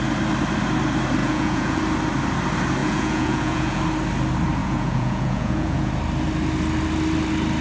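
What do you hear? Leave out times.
Hurricane X3 stand-on leaf blower running at full power, its gas engine and large fan giving a loud, steady drone whose pitch dips slightly now and then as it blows leaves.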